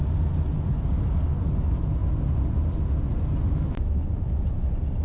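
Motorhome cab at highway speed: a steady low rumble of engine and road noise heard from inside. A single sharp click about three and a half seconds in.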